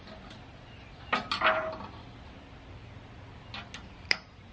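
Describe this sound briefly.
Metal hand tools (screwdrivers, pliers, hex keys) clinking and clattering against a painted metal machine casing as they are picked up and set down, in four short bursts of clinks.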